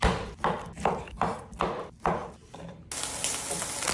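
About seven sharp strikes of a chef's knife chopping bacon on a wooden cutting board, two to three a second. About two and a half seconds in, this cuts to diced bacon sizzling in a frying pan, a steady hiss.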